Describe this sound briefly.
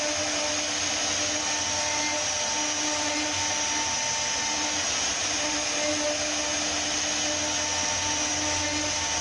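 CNC router's high-speed spindle carving wood.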